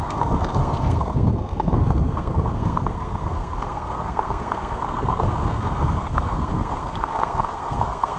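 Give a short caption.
Fat-tyre tandem bicycle rolling over a rough gravel trail: tyres crunching on stones and the bike rattling, under wind noise on the microphone.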